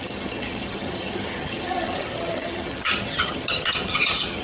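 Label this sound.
spoon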